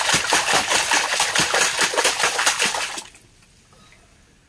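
A child's hands slapping and splashing the water in a wash basin, in a fast run of about six splashes a second that stops about three seconds in.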